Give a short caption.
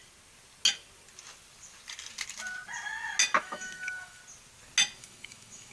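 Sharp metallic clinks of a utensil and lid against a cooking pot, scattered through.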